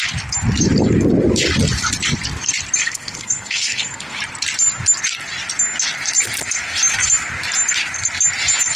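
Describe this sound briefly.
Footsteps and the rustle of brush as someone walks through wet scrub.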